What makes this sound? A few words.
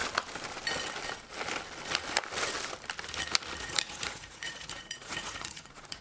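snack bag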